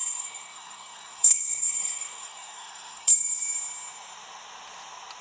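Altar bell rung three times about two seconds apart during the elevation of the chalice after the consecration. Each stroke gives a bright ring that dies away over about a second.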